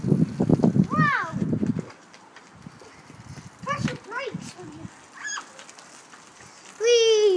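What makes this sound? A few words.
children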